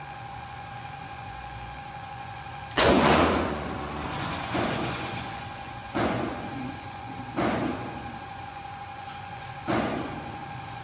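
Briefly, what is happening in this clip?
Handgun shots echoing in an indoor range.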